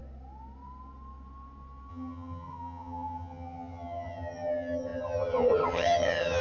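Emergency vehicle siren wailing: one slow rise and a long fall, then louder, with several overlapping wails about five and a half seconds in, over a low steady rumble.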